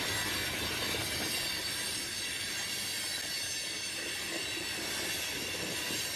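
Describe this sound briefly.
Long coal train's cars rolling past on the rails: a steady rumble of wheels with a continuous high-pitched wheel squeal.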